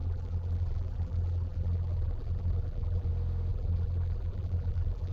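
A narrowboat's diesel engine running steadily while cruising: an even, unbroken low drone with a faint steady hum above it.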